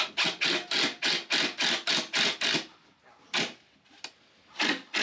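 A glue bottle being shaken hard upside down, knocking about four times a second for about three seconds. This is followed by four separate knocks as a plywood board is set in place.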